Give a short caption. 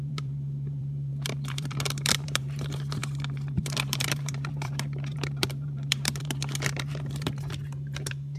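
Plastic cheese packaging being handled, crinkled and torn open in many irregular crackling bursts. A steady low hum runs underneath.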